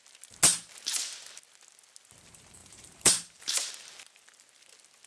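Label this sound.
air rifle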